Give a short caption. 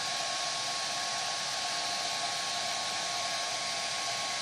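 Handheld blow dryer running steadily, a constant rush of air with a thin steady whine, drying wet airbrushed paint on suede to set it.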